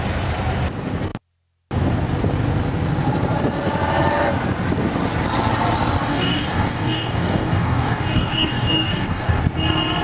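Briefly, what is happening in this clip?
Busy city street traffic heard from inside a moving taxi: steady engine and road noise.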